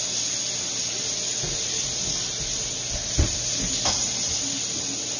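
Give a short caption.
Mushrooms sizzling steadily in a frying pan, with a few short clicks scattered through.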